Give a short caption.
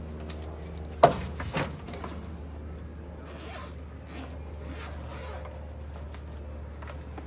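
A softball equipment backpack being handled on a wooden dugout bench.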